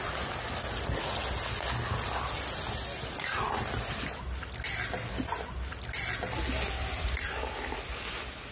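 Diced raw green mango sizzling in bubbling sugar syrup in an aluminium wok, stirred with a metal spatula that clinks against the pan about five times.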